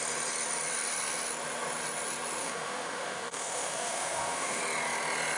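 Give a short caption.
Wood lathe running, its motor giving a steady hum, while a bowl gouge cuts the outside of a spinning Siberian elm bowl with a rasping, scraping sound that swells and eases as the tool is worked.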